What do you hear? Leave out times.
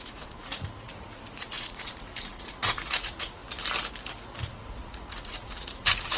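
Foil trading-card pack wrappers being torn open and crinkled by hand, faint, in short sharp rips and crackles at irregular intervals.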